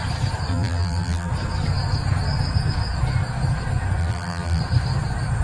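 Crickets chirping in a fast, even trill, faint, over a steady low rumble.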